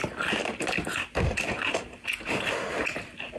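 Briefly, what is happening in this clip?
Crisp, sweetened corn cereal pieces (French Toast Crunch) eaten dry by the handful and chewed close to the microphone: a run of sharp crunches that thins out.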